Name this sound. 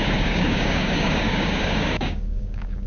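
river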